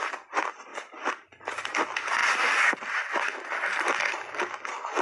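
Chewing a big mouthful of hard refrozen blended shaved ice: irregular sharp crunches, with a dense stretch of continuous crunching between about one and a half and three seconds in.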